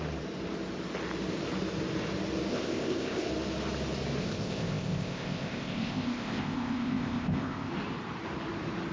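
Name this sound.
vehicle engine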